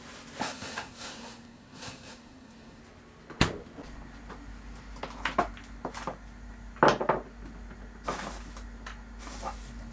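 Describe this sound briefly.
Kitchen cooking noises: metal pans, lids, utensils and glass jars clinking and knocking on a gas hob.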